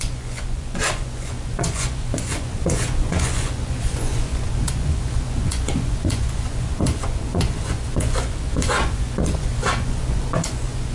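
Metal drywall knife scraping as it spreads and smooths joint compound over drywall, in repeated short strokes about one or two a second, over a steady low hum.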